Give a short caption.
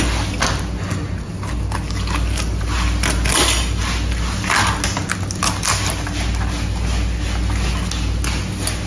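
Knife filleting a sea bream on a plastic cutting board: irregular taps, scrapes and knocks as the blade works through flesh and along the bones, with a few sharper knocks. A steady low hum sits underneath.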